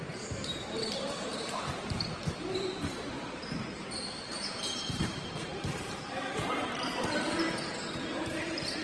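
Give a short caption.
Indoor volleyball being played in a large hall: several sharp hits of the ball, with players' short shouts and calls in between, all carrying a hall echo.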